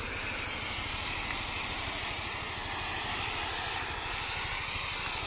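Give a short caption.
High-pressure spray gun hissing steadily as it throws a fine chemical mist, over the low, steady running of the HTP sprayer pump's 5 hp diesel engine.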